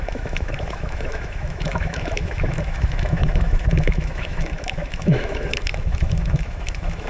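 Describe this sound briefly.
Underwater sound picked up by a camera held below the surface: a muffled rumble and sloshing of moving water.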